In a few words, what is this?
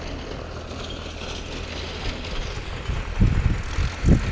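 wind noise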